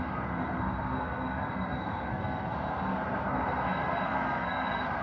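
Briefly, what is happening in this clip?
Jet airliner engines running steadily, a continuous loud rumble with a thin high whine held on one pitch.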